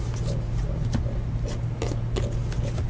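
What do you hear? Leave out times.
Trading cards being sorted by hand: faint, scattered clicks and slides of card stock against card stock, over a steady low hum.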